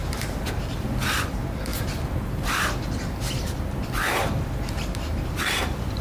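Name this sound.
breathing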